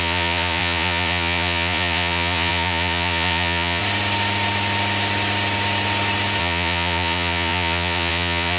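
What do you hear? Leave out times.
Steady electrical hum with an even fan-like hiss inside an enclosed Ferris wheel cabin, from the cabin's climate-control unit running.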